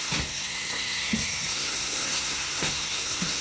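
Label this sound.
robot flywheel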